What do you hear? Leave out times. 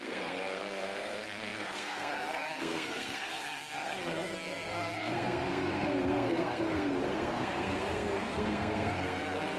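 Racing underbone (bebek) motorcycles on a dirt track, their engines revving hard, the notes rising and falling repeatedly as the riders accelerate and change gear, several bikes overlapping.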